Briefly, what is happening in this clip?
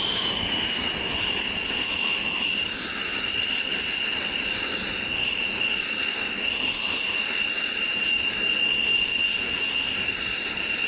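Northrop Grumman X-47B's turbofan engine running at idle: a steady high-pitched turbine whine over a rushing noise.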